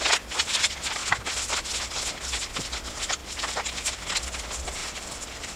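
A sheet of paper being folded and creased by hand: quiet, irregular crackles and taps of the paper, over a low steady hum.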